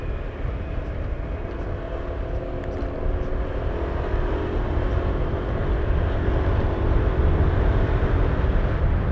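A vehicle engine running while travelling along a road, with a heavy low rumble of road and wind noise. The engine note swells slightly about halfway through.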